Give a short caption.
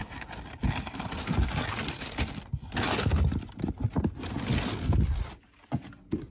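Tissue paper rustling and crinkling as a hand rummages in a cardboard shoebox.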